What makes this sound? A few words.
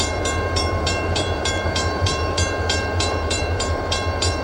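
diesel locomotive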